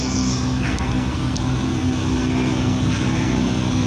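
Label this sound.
traffic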